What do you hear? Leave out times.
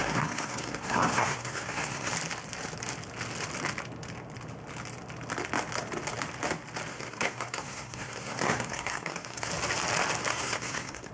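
Thin plastic bag crinkling and crackling as hands pull it off a speaker.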